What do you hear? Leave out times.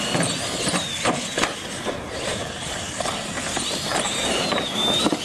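Radio-controlled monster trucks racing: their motors and drivetrains whine up and down in pitch under a rough rolling noise of tires on concrete, with scattered knocks as they go over the ramps and jumps.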